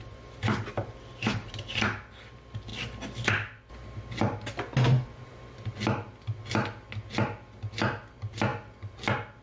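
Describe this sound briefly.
Kitchen knife slicing carrot and zucchini on a wooden cutting board.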